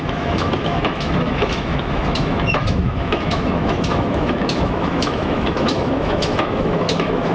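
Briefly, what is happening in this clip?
GWR 6400 pannier tank No. 6412 and its auto coaches rolling slowly past, a steady rumble of the train running in. The wheels click over the rail joints.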